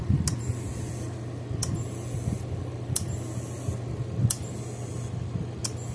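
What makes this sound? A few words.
fence charger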